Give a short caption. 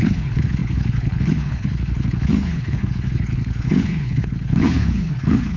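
Ducati Panigale V4 motorcycle's V4 engine idling and being blipped on the throttle.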